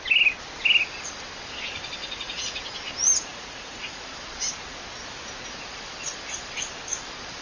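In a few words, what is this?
flycatcher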